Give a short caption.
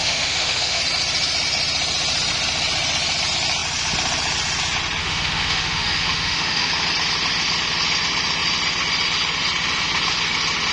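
Stationary engine running steadily, driving a homemade circular sawmill, with the saw blade cutting through coconut-palm timber as the log is fed along the table.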